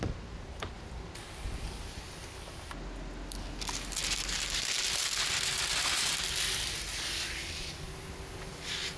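Hand pump sprayer misting soapy water onto window glass: a loud, crackly spraying hiss that starts about three and a half seconds in and fades out some four seconds later. A couple of light clicks come before it.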